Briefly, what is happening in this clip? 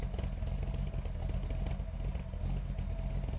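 Exhaust of a C3 Corvette's 454 big-block V8 through Magnaflow mufflers with an H-pipe crossover, on a partially warmed-up engine. It idles at a steady, slightly raised speed.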